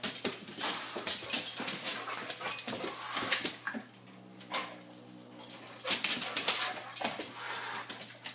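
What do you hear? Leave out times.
German Shorthaired Pointer sniffing and whimpering in bouts, with short pauses between them.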